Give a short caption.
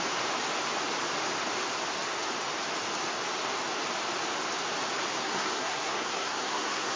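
Heavy thunderstorm downpour: rain pouring down steadily.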